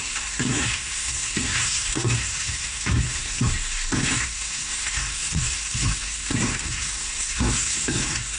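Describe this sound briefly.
Diced potatoes and egg sizzling as they fry in a nonstick pan, with a plastic spatula stirring and scraping through them in frequent short strokes and taps against the pan.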